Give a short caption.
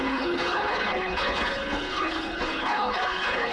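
A peal of church bells ringing, many bells struck one after another in a rapid, steady sequence with their tones overlapping.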